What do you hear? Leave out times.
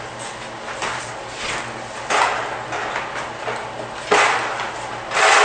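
Rat moving in shredded paper bedding in a wire cage: a series of short rustles and scratches.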